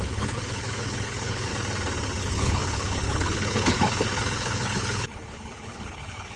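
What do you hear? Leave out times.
John Deere 5105 tractor's three-cylinder diesel engine working under load as it hauls a loaded trolley up over a heap of bricks, growing louder as it pulls.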